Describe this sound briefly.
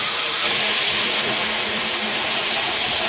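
Plasma cutter cutting through rusty 2-7/8 inch steel pipe: a loud, steady hiss of the arc and air in four long runs.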